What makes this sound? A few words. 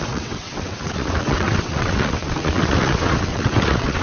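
wind and waterfall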